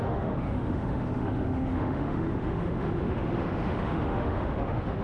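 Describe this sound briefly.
Sea-Doo personal watercraft engine running steadily on the water.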